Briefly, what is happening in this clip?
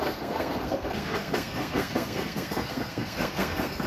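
Passenger express train running on the rails, heard from aboard: a steady rumble of wheels on track with clickety-clack over the rail joints.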